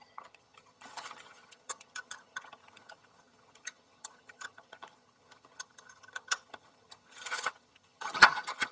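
Irregular metallic clicks and clinks of hand tools on the water pump pulley bolts, with a screwdriver wedged between the bolts to hold the pulley. Short scrapes come in between, and a louder clatter of metal near the end.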